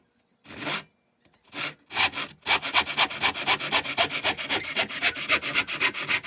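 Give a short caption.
Handsaw cutting through a clamped 1x6 pine board: a few slow starting strokes.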